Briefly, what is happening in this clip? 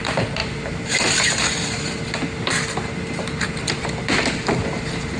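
Irregular light clicks, taps and short scrapes of a gauge sender wire being handled and fed through a diesel engine bay.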